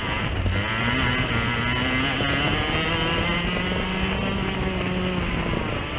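Racing kart engine at full throttle, heard onboard: its note climbs for about two seconds as the kart accelerates, then holds high and steady, with a brief dip near the end.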